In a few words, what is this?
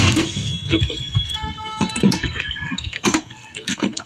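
clicking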